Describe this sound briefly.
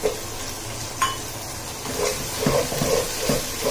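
Onions and slit green chillies frying in hot oil in a pot, sizzling steadily.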